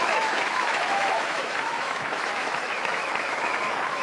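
A crowd applauding steadily, with scattered cheering whoops rising and falling over the clapping.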